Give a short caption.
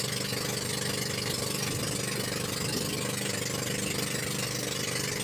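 Outrigger bangka's boat engine running steadily while underway, with a steady hiss of moving air and water over it.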